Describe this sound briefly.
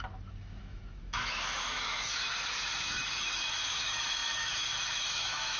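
A few light knocks over a low rumble.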